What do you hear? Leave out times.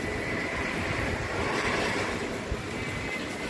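Steady rain falling, an even hiss of rainfall, with an uneven low rumble of wind on the microphone.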